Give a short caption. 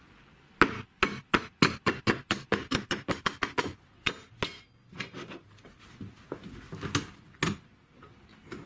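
Steel shock absorbers rolling and knocking on a plywood workbench.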